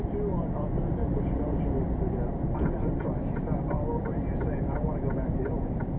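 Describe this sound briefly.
Vehicle cabin drone from a dashcam while cruising on a highway.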